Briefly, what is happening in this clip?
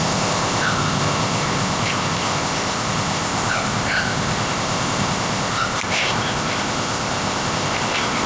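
Chinese Crested puppies giving short, faint squeaks and yips now and then while playing, over a steady outdoor hiss and low hum.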